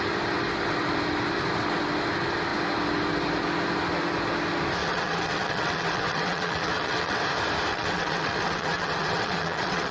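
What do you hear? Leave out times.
Table saw motor running steadily with a disc of 180 gsm paper fitted in place of the saw blade, as a strip of duplex cardboard about 2 mm thick is pushed into the spinning paper.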